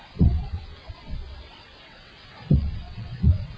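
Four muffled low blasts, heard from inside a stopped car's cabin: a strong one about half a second in, a faint one after it, then two more in the second half.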